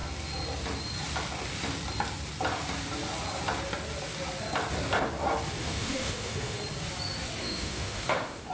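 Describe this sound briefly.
Cauliflower florets, potato and capsicum pieces frying in oil in a non-stick frying pan while the pan is tossed, the vegetables sliding and tumbling against the pan: they are being sautéed until they change colour.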